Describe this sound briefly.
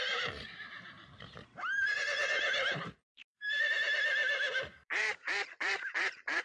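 Horse whinnying.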